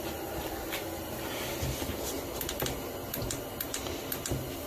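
Craftsman cordless underhood work light clicking as it is adjusted: a quick run of about nine sharp clicks in the second half.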